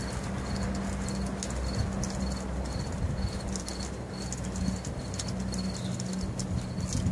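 Electric rotisserie motor turning a spit-roasting whole pig, a low steady hum, over a wood fire crackling with scattered pops. A faint high tick repeats about three times a second.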